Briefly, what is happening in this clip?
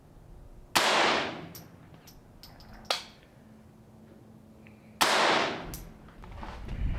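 Semi-automatic .22 LR AR-15 rifle firing.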